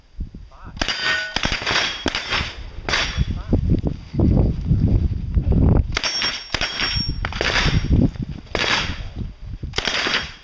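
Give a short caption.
Submachine gun fire.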